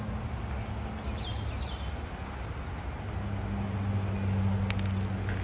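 Outdoor ambience: a steady low hum under a few faint, short, high bird chirps.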